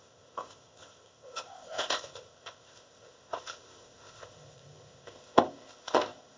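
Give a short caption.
Scattered light clicks and knocks of glass bowls and plates being handled on a tabletop.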